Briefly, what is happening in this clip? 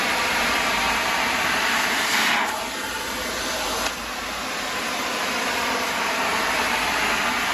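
Eureka Forbes Sure from Forbes 700-watt compact canister vacuum cleaner running with its floor tool on extension tubes, vacuuming a tiled floor.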